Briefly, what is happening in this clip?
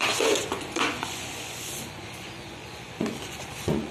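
Paper leaflets and packaging being handled.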